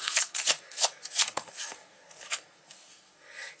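Tarot cards being shuffled and handled: a quick run of light, sharp card clicks and flicks for the first two seconds or so, then quieter, sparser handling as a card is drawn.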